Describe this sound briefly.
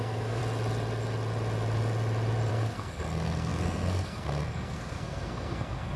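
John Deere farm tractor's engine running flat out at a steady pitch under heavy load while dragging a tractor-pull weight sled.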